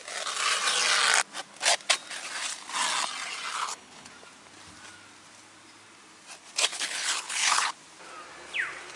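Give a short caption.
Fresh banana leaves rustling, crackling and tearing as they are handled and cut with a blade. The sound comes in two loud spells of crisp rustling with sharp snaps.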